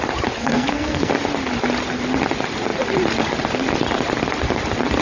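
Heavy rain falling, a steady hiss with many sharp drop strikes close by.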